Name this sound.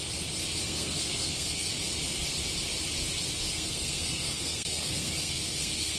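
ambient noise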